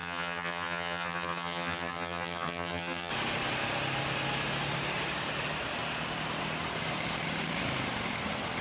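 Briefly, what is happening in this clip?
Road traffic noise: a steady wash of passing vehicles.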